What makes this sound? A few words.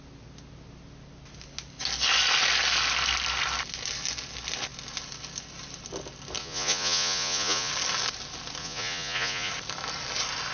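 frying egg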